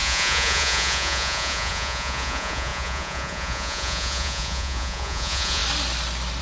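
Banh xeo batter sizzling loudly as it is ladled into hot oil in a non-stick wok. The sizzle is strongest just after the pour and swells again about five and a half seconds in, over a steady low hum.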